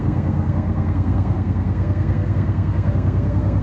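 Airport apron bus driving, heard from inside its cabin: a steady low engine rumble with road noise.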